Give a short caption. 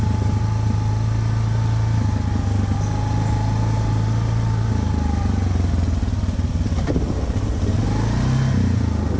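Yamaha ATV engine running under way, its note stepping up and down with the throttle, with a higher whine above it that slowly rises and dips with speed.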